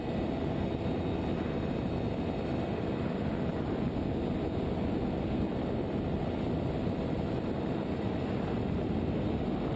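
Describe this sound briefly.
A nano trike powered hang glider's JPX 320 engine and pusher propeller running steadily in cruise flight, an even drone with a dense rush of wind over the wing-mounted camera.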